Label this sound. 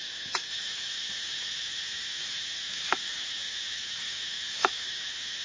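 knife chopping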